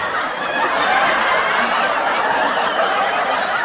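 Many people laughing together, a steady, dense mix of overlapping laughter.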